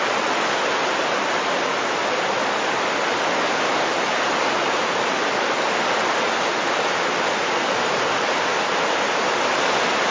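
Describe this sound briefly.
Whitewater rapids of the Maipo River rushing over rocks.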